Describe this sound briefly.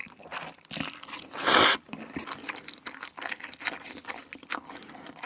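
Ottogi Jin Jjajang instant noodles in black bean sauce being stirred and lifted with wooden chopsticks, soft wet sticky sounds.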